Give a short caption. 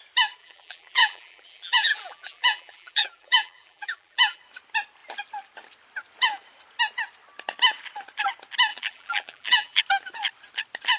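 Eurasian coots calling.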